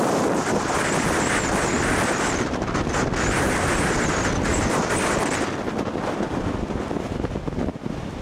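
Storm wind of about 100 km/h rushing over the microphone in a loud, unbroken rumbling hiss, with no rhythm or tone in it; the upper hiss eases somewhat about five and a half seconds in.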